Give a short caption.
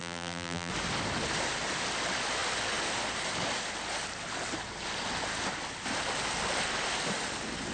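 Wind buffeting the microphone over the steady rush of sea water along the bow of a sailing yacht under way.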